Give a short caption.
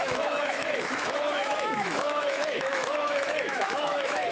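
Studio audience and panel applauding and laughing, with voices calling and whooping over the clapping.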